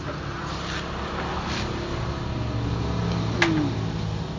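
A motor or engine running steadily with a low hum, and one sharp click about three and a half seconds in.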